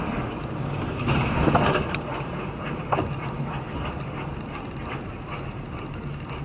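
Steady road and engine drone inside a car driving along a wet highway, with a few faint knocks about two to three seconds in. The sound cuts out abruptly near the end, followed by a short burst of hiss.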